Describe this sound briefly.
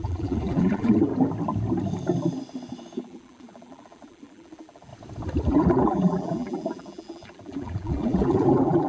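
A diver breathing underwater through a scuba regulator.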